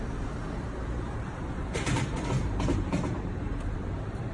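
Steady low rumble of city street traffic, with a run of loud clanking rattles about one and a half to three seconds in, like a heavy vehicle passing.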